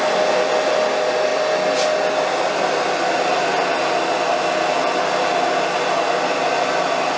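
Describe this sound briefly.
Electric blower running steadily: a constant rush of air with a steady motor whine.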